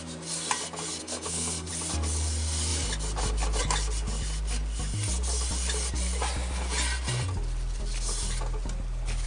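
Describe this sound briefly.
Scraping and rubbing on a rice cooker's heating plate in quick, irregular strokes, cleaning off debris that keeps the inner pot from sitting flat on the heater.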